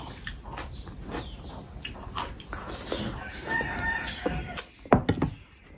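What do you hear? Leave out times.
Close-miked eating sounds of someone eating biryani and mutton curry by hand: wet chewing and lip-smacking, a dense run of short clicks throughout.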